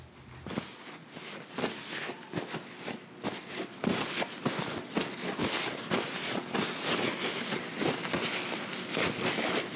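Irregular soft clicks and small taps close to the microphone, a few every second, with one sharper click about four seconds in.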